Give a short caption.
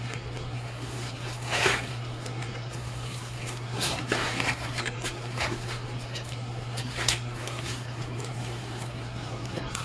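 Eating sounds: chewing a mouthful of burrito bowl.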